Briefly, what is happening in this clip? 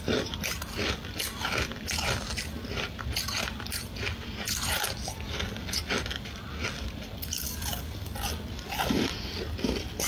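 Freezer frost being bitten and chewed close to the microphone.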